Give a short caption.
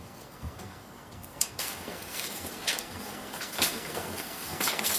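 Rustling and handling noise with about six sharp clicks and knocks scattered through it.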